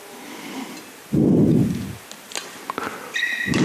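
Sounds of a badminton rally on an indoor court: a couple of dull thuds from players' feet, a few faint sharp clicks of racket strikes on the shuttlecock, and a short shoe squeak on the court surface near the end.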